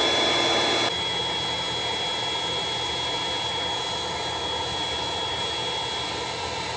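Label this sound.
air pump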